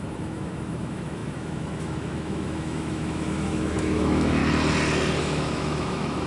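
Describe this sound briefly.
Passing engine noise.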